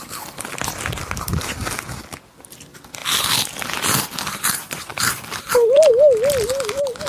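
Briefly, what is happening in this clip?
Close-miked crunching and chewing of crispy junk-food snacks, with plastic snack wrappers crinkling.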